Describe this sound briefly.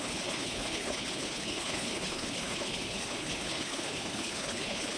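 Water from a garden fountain splashing and falling steadily, an even rushing noise with no breaks.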